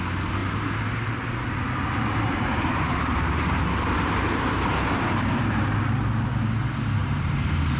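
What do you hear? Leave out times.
Road traffic passing: a steady rush of tyres and engines that swells and fades slowly.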